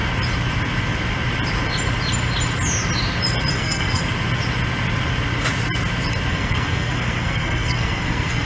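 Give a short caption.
Steady machine-like hum over constant outdoor background noise.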